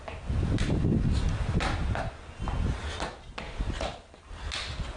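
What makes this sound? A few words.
hand slaps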